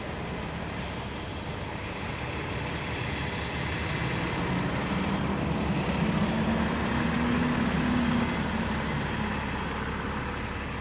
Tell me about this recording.
A populated bus stop used by hundreds of students. The rumbling of buses followed by the occasional conversations of university students. Recorded with binaural microphones.